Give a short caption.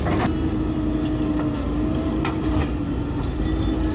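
Diesel engines of a JCB backhoe loader and a farm tractor running at a steady pitch that dips slightly now and then.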